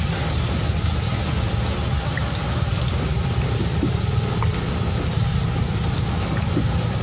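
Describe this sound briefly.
Insects chirring steadily in one high, unbroken tone, over a low steady rumble.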